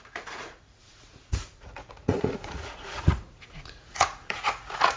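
Hot Wheels cars on blister cards being handled and pulled from their cardboard case: plastic and card rustling and crinkling, with a few light knocks.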